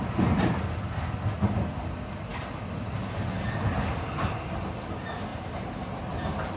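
Running noise of an E8 series Shinkansen heard inside the passenger car: a steady low rumble of wheels on rail, with a few irregular sharp clicks.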